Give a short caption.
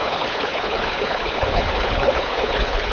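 Small moorland stream trickling and splashing over rocks in a steady wash of water.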